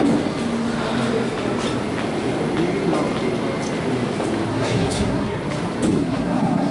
recorded and created by Marike Van Dijk